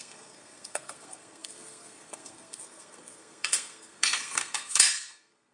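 Pieces of raw mango clinking and knocking against a stainless-steel mixer-grinder jar: a few light knocks, then a louder run of clatter from about three seconds in, ending in one sharp knock.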